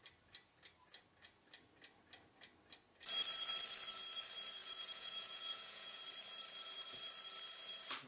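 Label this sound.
alarm clock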